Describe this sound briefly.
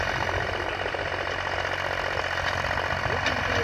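Mahindra 265 tractor's three-cylinder diesel engine running steadily under load while pulling a tota hal plough through the soil, growing slightly louder as it comes closer.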